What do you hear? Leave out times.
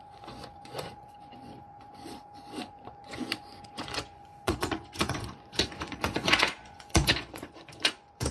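Die-cast toy subway cars being handled and set down on a desk.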